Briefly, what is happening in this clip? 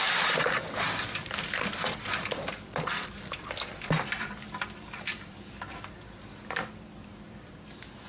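Boiled crawfish, potatoes and vegetables tumbling out of an aluminum boil pot into a plastic bowl.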